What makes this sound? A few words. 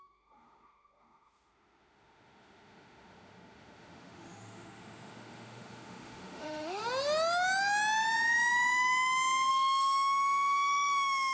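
siren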